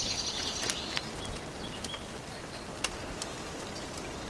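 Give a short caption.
Woodland songbirds singing now and then, in short bursts of high trills and chirps.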